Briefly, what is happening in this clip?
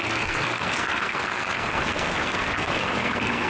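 Spring rolls deep-frying in hot oil: a steady, dense sizzle full of fine crackles.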